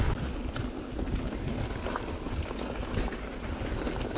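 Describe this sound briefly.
Mountain bike rolling fast down a trail, with wind rushing over the microphone, tyre noise and scattered clicks and rattles from the bike.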